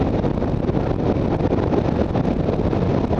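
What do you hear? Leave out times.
Steady wind rush on the microphone of a motorcycle cruising at road speed, with the bike's engine and road noise underneath. It is unchanging throughout.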